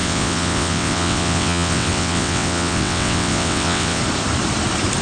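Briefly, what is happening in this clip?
Shallow stream flowing as a steady, even rush of water, with a few faint small splashes as hands dip into it.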